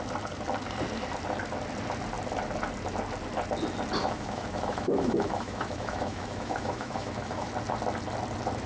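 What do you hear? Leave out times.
Steady bubbling of a pot on the boil, with small crackles throughout.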